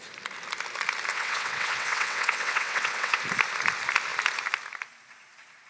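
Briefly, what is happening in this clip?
A large congregation applauding.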